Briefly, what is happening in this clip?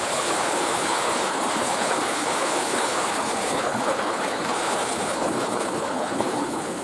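Ocean surf breaking and washing onto the shore.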